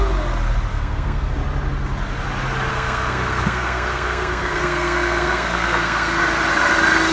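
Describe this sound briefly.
Mercedes M112 2.6-litre V6 engine just after starting.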